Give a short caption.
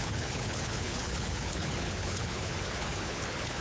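Steady heavy rain falling and splashing on surfaces.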